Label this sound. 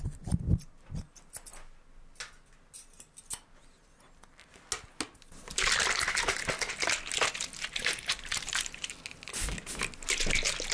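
scissors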